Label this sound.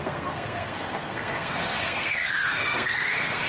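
street traffic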